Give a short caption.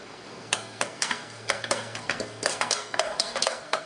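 Metal ladle clinking and scraping against a stainless steel pot while stirring fish pieces frying in oil, over a steady sizzle.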